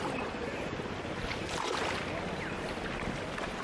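Water washing along the hull of a wooden river boat as it is poled along, a steady low wash with one brief splash about two seconds in.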